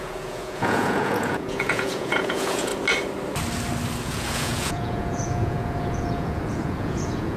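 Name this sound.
engine and tools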